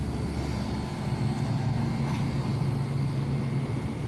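A steady low engine hum, like a motor vehicle running nearby, a little stronger from about a second in.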